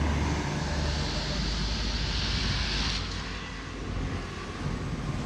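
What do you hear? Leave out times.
Engine and road noise of an open-sided shuttle vehicle driving, with motorbikes and cars passing in main-road traffic, which is relatively loud.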